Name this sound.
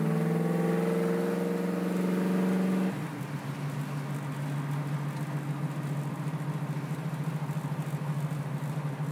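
car engine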